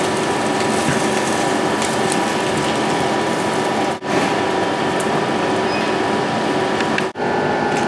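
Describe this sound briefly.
Whole squid in ginger miso marinade sizzling as it fries in a pan, over a steady mechanical hum with a few held tones.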